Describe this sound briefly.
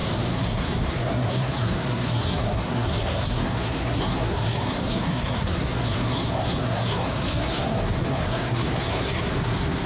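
Outdoor ambience: birds chirping in many short, quick, repeated calls over a steady low background hum.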